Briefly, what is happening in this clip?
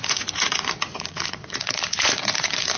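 Thin plastic wrappers crinkling and tearing as small toy bags are opened by hand, in two long bouts with a quieter stretch of small clicks and handling noises between.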